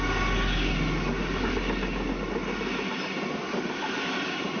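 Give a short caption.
Red double-deck regional push-pull train with an electric locomotive at the rear passing close by at speed.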